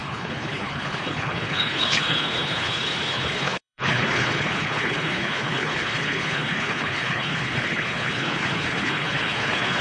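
Steady road traffic noise, cut off abruptly by edits about three and a half seconds in and again at the end, with a thin high tone for about two seconds before the first cut.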